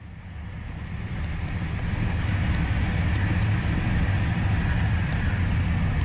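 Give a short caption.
Motorcycle riding at about 75–80 km/h, heard from an onboard camera.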